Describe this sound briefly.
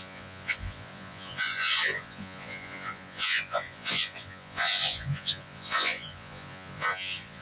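A plastic ladle and a metal spoon stirring catfish pieces in a little sauce in a metal wok, scraping and clinking against the pan in irregular strokes.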